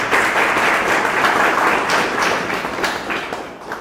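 Audience applauding: many hands clapping together. The applause starts all at once and fades away over the last second or so.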